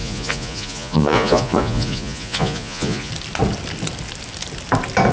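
Thin crepe batter sizzling softly in a hot frying pan, with a few light clicks and taps scattered through.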